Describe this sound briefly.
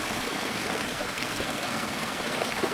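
Small waterfall: many thin streams of water falling down a rock face and splashing into a foaming pool, a steady, even rush of splashing water.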